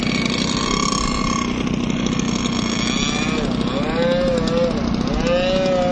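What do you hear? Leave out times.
Evolution .52 two-stroke glow engine of an RC fun-fly model airplane running in flight, its pitch gliding up and down as the plane manoeuvres.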